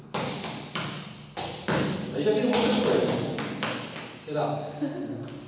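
Samba no pé footwork: shoes stepping and stamping on a wooden parquet floor, giving several sharp thuds in uneven quick succession that ring in the room.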